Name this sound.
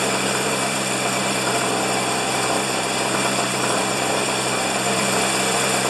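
snow thrower engine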